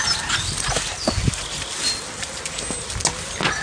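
Footsteps on paving slabs with faint handling rustle, and a few short knocks, the loudest a sharp one near the end.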